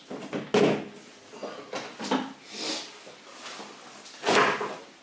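Hard plastic bait bucket's lid pressed on with a couple of sharp knocks, followed by light handling clatter, then a padded unhooking mat in its fabric bag set down on a wooden table with a soft thump about four and a half seconds in.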